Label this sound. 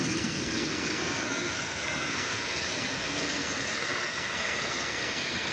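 freight train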